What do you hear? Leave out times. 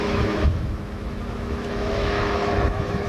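Motorized hang glider's engine and propeller droning steadily overhead.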